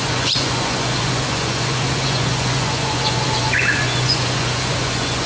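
Japanese bush warbler (uguisu) singing faintly: a held low whistle, then a quick higher flourish about four seconds in, with a few faint high chips. A single sharp high chirp about half a second in is the loudest sound, over a steady low hum.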